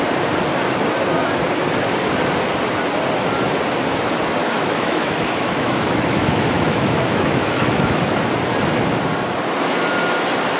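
Steady rush of water and wind, as from boats under way on open water, with no clear engine note. A faint thin steady tone comes in about nine and a half seconds in.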